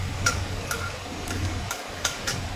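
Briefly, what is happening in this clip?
Peanuts frying in hot oil in an aluminium kadhai, with a perforated metal skimmer stirring and scooping them, giving many irregular clicks and taps of metal on the pan over a light sizzle. A steady low hum runs underneath.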